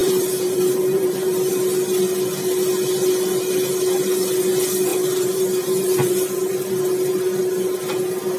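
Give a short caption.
A stir-fry of long beans and fried tofu sizzling in an uncovered wok.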